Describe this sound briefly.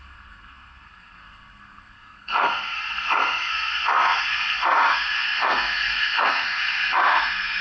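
Model steam locomotive's sound decoder chuffing as the engine gets under way.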